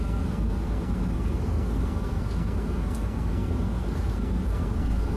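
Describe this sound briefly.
A person biting into and chewing battered fried food, with a few faint crunches. A steady low hum runs under it and is the loudest thing heard.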